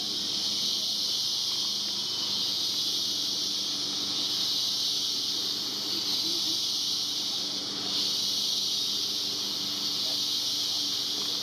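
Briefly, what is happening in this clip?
Rainforest insect chorus.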